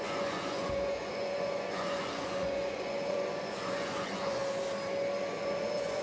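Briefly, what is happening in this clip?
Upholstery spray-extraction cleaner's vacuum motor running with a steady whine.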